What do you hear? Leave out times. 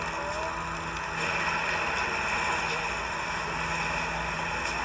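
Film soundtrack playing from a screen and picked up again by a nearby recorder.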